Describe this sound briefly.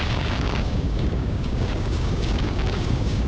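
Wind rushing over the microphone and a snowboard scraping over firm, hard-packed snow during a fast run, a loud and steady rush.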